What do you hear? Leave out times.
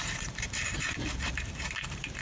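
Small scissors snipping open a leathery ball python egg, with scratching and rustling of fingers on the shell: faint, irregular clicks and snips.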